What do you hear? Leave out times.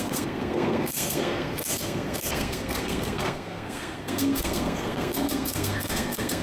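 Steel grooming shears snipping through a Persian cat's facial fur in quick, irregular runs of snips.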